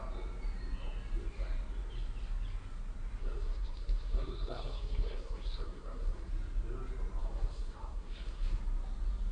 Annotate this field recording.
trauergottesdienst und zu spät kommende gäste, stereofeldaufnahmen im mai 08 - morgens, project: klang raum garten/ sound in public spaces - in & outdoor nearfield recordings